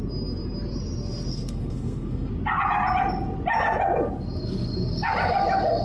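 Three short animal calls, about a second apart, over a steady low background hum.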